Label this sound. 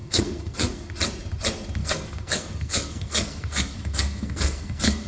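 vegetable slicer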